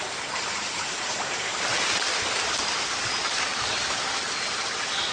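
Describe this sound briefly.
A steady rushing hiss of background noise.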